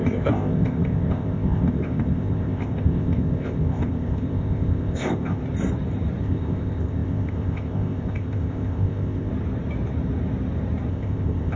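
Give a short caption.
CNC pen plotter running as its paint pen draws fill strokes: a steady motor hum.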